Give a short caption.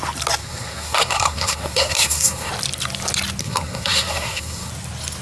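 Metal spoons clinking against a steel platter of food as people eat: a handful of sharp clicks.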